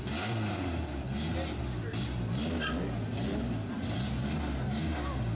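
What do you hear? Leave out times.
Fiat Marea's engine revved in quick blips at the drag-strip start line.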